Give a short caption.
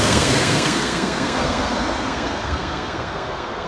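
Airbus A380's four turbofan engines passing low overhead on final approach to land.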